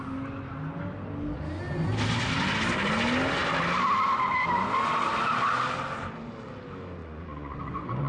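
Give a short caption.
BMW E36 being drifted: the engine revs rise and fall again and again while the rear tyres squeal and skid.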